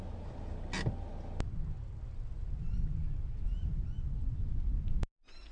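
Low rumble of a slowly moving car heard from inside the cab, louder from about two seconds in, with a click near the start and a few faint short bird chirps over it in the middle.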